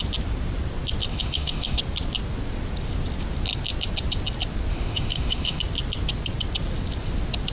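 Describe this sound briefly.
Eurasian beaver gnawing on food.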